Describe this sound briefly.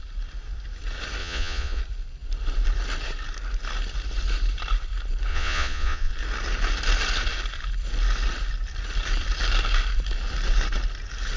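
Wind rumbling on a pole-mounted GoPro's microphone while skiing, with skis hissing and scraping over the snow.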